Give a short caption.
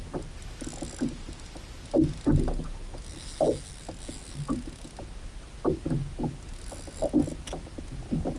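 Irregular soft knocks and thumps from a plastic fishing kayak and its rod-and-reel gear while a hooked fish is being fought.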